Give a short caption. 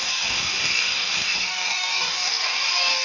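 A rooster crows briefly in the background.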